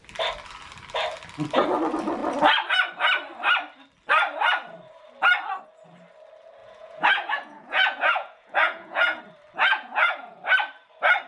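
Miniature schnauzer barking over and over in short, sharp yaps, roughly two a second and unevenly spaced, after a couple of seconds of rough scuffling noise.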